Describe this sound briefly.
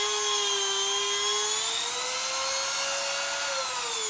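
Dremel rotary tool with a cut-off wheel cutting into an ATV tire beside the rim to get a stuck bead off.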